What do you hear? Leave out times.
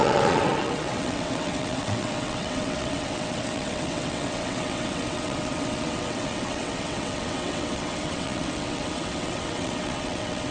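Doosan DNM400 vertical machining center running, a steady hum with several steady tones.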